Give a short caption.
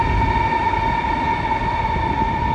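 High-speed electric train pulling through a station.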